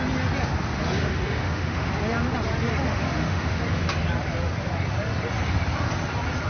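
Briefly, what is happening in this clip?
Road traffic at a busy junction: motorcycle engines running close by with a steady low rumble and people talking in the background.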